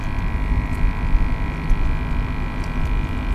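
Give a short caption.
Bow-mounted electric trolling motor running steadily as the kayak travels, a constant whine of several steady tones, under a low rumble of wind on the microphone.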